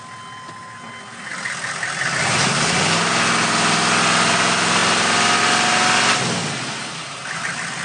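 1995 Suburban's 6.5-litre turbo diesel V8 through a straight-pipe exhaust, heard from inside the cab: idling, then revved up about one and a half seconds in, held high for several seconds, and let drop back to idle, with a short, smaller rev near the end.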